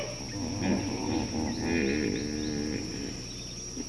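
Dromedary camels calling in low, wavering moans: one about a second in and a longer one from about two to three seconds in. A faint steady high-pitched whine runs behind them.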